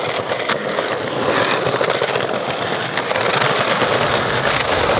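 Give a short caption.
Skateboard wheels rolling on rough asphalt, with sharp clacks of the board popping and landing, over several separate runs with short quiet pauses between them.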